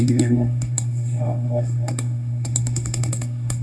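Rapid, irregular clicks of a computer pointer button, ticking checkboxes one after another in quick runs, over a steady low hum.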